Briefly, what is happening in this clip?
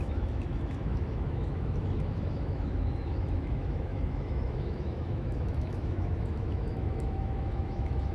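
Lakeside ambience: a steady low rumble with faint, high bird chirps scattered through it.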